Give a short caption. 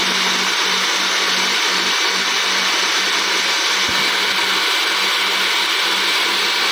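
Countertop blender with a glass jar running steadily at full speed, blending onion, tomato and yogurt into a liquid paste.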